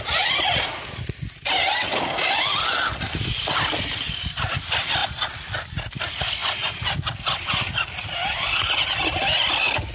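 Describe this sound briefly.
Toy RC rock crawlers' small electric motors and plastic gearboxes whining, rising and falling in pitch as they drive and stop, with wheels scraping through sand. The sound cuts out suddenly several times.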